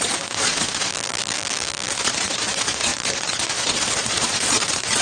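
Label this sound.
room noise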